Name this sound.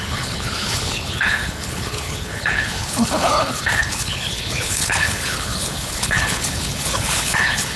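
goat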